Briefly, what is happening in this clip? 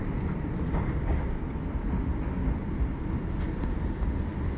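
JR Hokkaido passenger train running on rails: a steady, unbroken rumble with a faint high hum.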